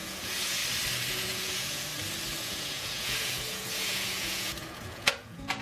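Pork tenderloin sizzling as it sears in hot oil in a stainless steel pan. The sizzle swells about half a second in while the meat is turned with tongs, then two sharp clicks come near the end.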